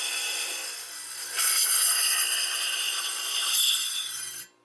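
Small diamond-blade rock saw grinding through a small sugar geode pressed against it by hand: a steady high hiss with a whine, easing a little about a second in and louder again from under two seconds in. It cuts off suddenly near the end.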